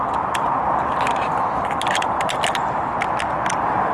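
Small metal clicks and scrapes from hands working the action of a Greener single-barrel shotgun, a scattered run of them busiest in the middle, over a steady hiss.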